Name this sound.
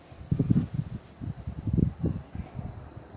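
insect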